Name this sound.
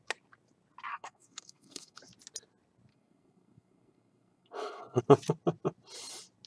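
card pack wrapper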